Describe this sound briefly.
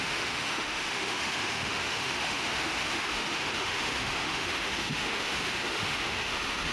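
Water rushing past the hull of a sailing ship under way as its bow cuts through the sea, a steady hiss of bow wave and wake, with wind buffeting the microphone throughout.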